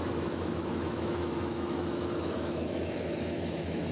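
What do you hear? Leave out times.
Yanmar AW70GV rice combine harvester running steadily while it cuts and threshes standing rice, its engine and machinery giving a loud, even drone with a constant hum.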